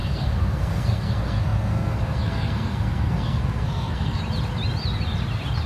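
Small birds chirping and twittering over a low, steady rumble, with a sharp click near the end.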